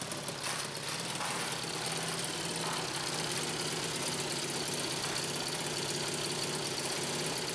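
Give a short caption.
The single-cylinder engine of a small 100cc quad ATV running steadily, fitted with a new carburettor.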